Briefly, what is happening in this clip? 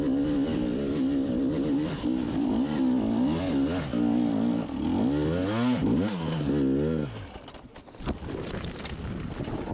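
GASGAS EC 300 two-stroke enduro motorcycle engine, heard from on board, running at low, wavering revs with a few quick throttle blips.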